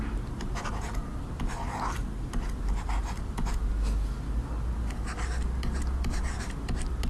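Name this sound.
writing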